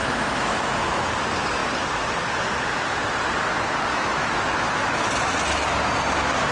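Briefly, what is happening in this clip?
Steady road traffic noise from the busy street below, a continuous hiss of passing cars.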